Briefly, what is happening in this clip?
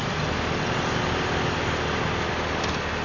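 Riding pillion on a motorcycle taxi in city traffic: the bike's engine running with wind and road rumble on the microphone.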